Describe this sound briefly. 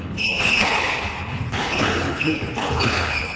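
Squash rally: sharp knocks of the ball off rackets and walls, mixed with several short, high squeaks of players' shoes on the wooden court floor.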